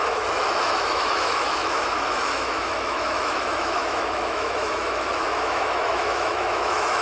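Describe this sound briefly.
Loud, steady rushing of storm wind, the wind ahead of a hurricane's landfall.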